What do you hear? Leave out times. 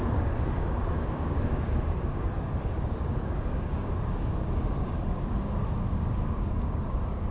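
Steady outdoor background rumble, heaviest at the low end, with no distinct events.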